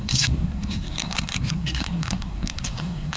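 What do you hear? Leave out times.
Hands unwrapping lollipops and handling their wrappers and tattoo papers. The crinkling and crackling comes in several clusters of sharp clicks, over a low steady rumble.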